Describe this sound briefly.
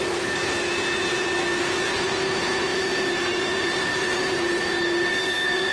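Freight cars (covered hoppers, boxcars and tank cars) rolling steadily past. Their wheel flanges squeal against the rail in several high, steady tones that swell and fade as the wheels take the tight Horseshoe Curve.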